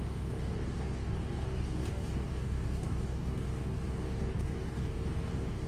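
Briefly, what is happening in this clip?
A steady low mechanical hum with a constant held tone, like a motor running without change.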